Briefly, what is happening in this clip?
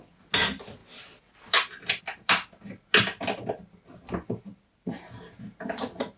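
A string of sharp clicks and knocks as a pinball cabinet's metal side rail is handled and worked loose.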